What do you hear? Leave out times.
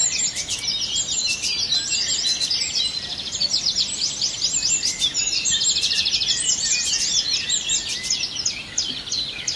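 Songbirds singing in a busy chorus of chirps and trills.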